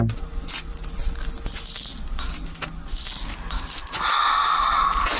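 Wet crackling and tearing as the inner membrane of a half-hatched chicken egg (maodan) is peeled off by hand. There is a louder stretch of tearing about four seconds in.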